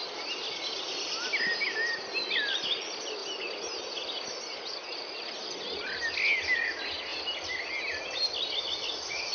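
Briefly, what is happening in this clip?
Outdoor ambience: a steady high-pitched insect drone with many birds chirping over it, in short rising and falling calls throughout.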